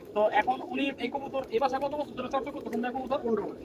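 Domestic pigeons cooing in a loft, with men talking over them.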